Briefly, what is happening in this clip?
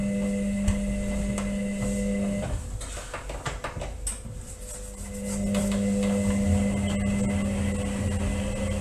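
Indesit front-loading washing machine's motor humming steadily as it turns the drum.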